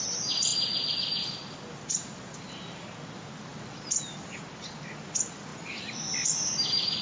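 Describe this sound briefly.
Birds chirping.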